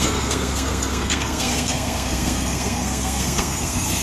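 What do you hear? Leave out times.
Komatsu crawler bulldozer's diesel engine running steadily under load as it tows a stuck truck free, a constant low drone.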